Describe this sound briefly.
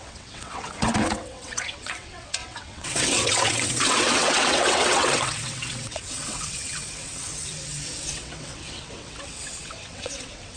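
Water splashing and sloshing in an aluminium basin as hands rub and turn a freshly caught fish to wash it.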